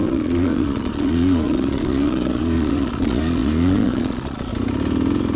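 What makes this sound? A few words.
dirt bike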